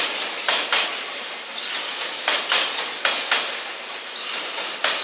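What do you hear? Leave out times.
Loaded container flat wagons of a JR Freight train rolling past at speed, their wheels clattering over rail joints in repeating clusters of clicks over a steady rumble.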